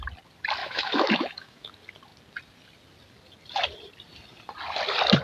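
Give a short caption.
Shallow muddy water splashing and sloshing in short separate bursts as a cast net is hauled in through it, with quiet gaps between.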